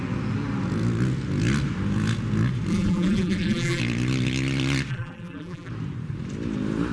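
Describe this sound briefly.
Off-road dirt bike engines revving hard as riders accelerate past on a dirt track, the pitch climbing and dropping again and again with the throttle and gear changes.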